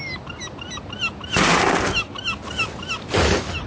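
Birds chirping, with short chirps repeated in quick succession. Two louder rushing noises break in, one about one and a half seconds in and another near the end.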